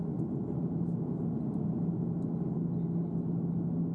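Steady cabin drone of an Airbus A330-300 in flight, heard from a window seat over the wing: engine and airflow noise with a steady low hum.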